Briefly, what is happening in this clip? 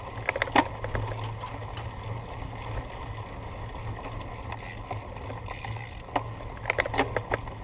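Cyclocross bike rolling over rough ground under a steady low rush.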